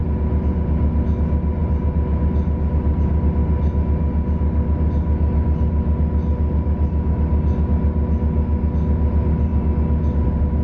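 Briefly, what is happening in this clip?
A 2019 Nova Bus LFS's Cummins L9N natural-gas engine and Voith transmission heard from inside the moving bus: a steady low drone with a steady whine on top.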